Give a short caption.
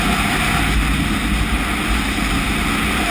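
Motorcycle riding sound: wind rushing over the microphone with the KTM 990 Adventure's V-twin engine running steadily underneath.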